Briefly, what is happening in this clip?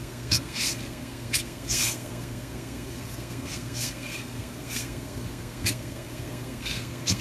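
A calligraphy pen nib scratching on paper in short, separate strokes as vowel marks are added to Arabic lettering. The strokes are faint, with a steady low hum underneath.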